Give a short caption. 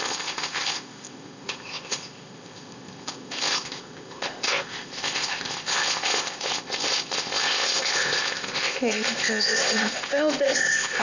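Thin plastic candy bag crinkling as it is handled and pulled open.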